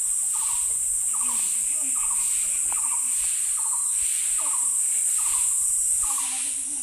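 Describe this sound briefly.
Steady, high-pitched insect chorus, typical of crickets.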